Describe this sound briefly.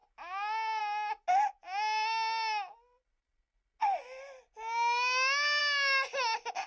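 A baby wailing.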